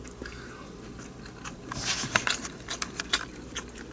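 A person chewing a mouthful of cold, unheated diced bacon, heard close up as soft mouth clicks that start about one and a half seconds in.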